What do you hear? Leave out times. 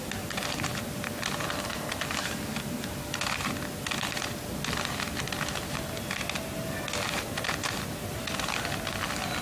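Plastic 3x3 Rubik's cube being turned by hand: a quick, irregular run of clicks as its layers snap round, turn after turn.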